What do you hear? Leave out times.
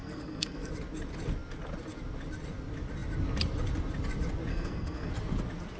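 Wind rumbling over the microphone of a bicycle-mounted action camera while riding along a paved path, with frequent clicks and rattles from the bike over bumps.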